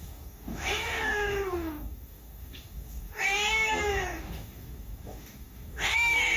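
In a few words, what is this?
cat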